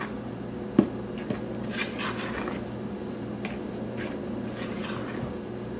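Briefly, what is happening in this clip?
Silicone spatula folding cake batter into flour in a glass mixing bowl: faint soft scrapes and squishes, with a few light clicks of the spatula against the glass.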